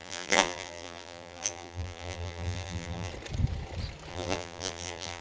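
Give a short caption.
Bicycle rolling over a rutted dirt road, rattling and knocking over the bumps.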